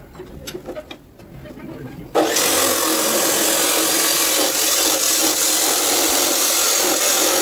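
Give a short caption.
A few knocks as the steel driveshaft tube is handled.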